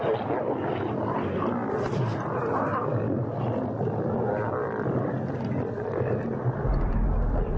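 Several lions growling and snarling continuously as they crowd and squabble over a zebra carcass while feeding. A deeper low rumble joins about six and a half seconds in.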